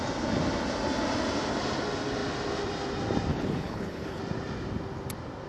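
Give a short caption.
Twin jet engines of a Boeing 777 airliner on landing approach, passing low overhead.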